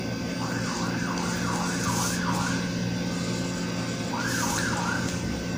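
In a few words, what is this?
hum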